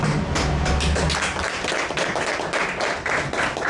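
Audience clapping: a run of quick, uneven hand claps.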